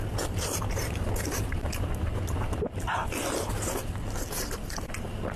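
Close-miked biting and chewing of a large piece of roasted pork belly: wet, sticky mouth sounds with many irregular small clicks and smacks. A steady low hum runs underneath.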